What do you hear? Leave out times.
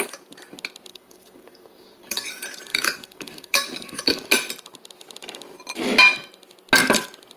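Eating a stuffed bell pepper.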